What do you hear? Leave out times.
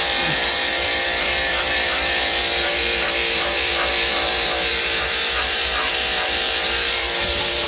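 Electric dog grooming clippers running steadily, shaving through a dog's heavily matted coat.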